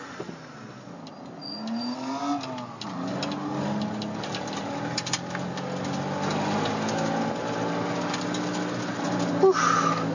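Engine of a 1990 Honda Civic Si, a 1.6-litre four-cylinder, heard inside the cabin as the car slows after a timed autocross run. Its pitch dips and rises over the first few seconds, then it runs steadily at low revs with the car rolling slowly. A brief sharp sound with a quick rise in pitch comes near the end.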